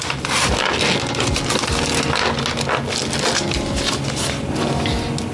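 Paper envelopes and cash being handled and shuffled: an irregular run of rustling and crinkling, busiest about half a second in and again past the middle.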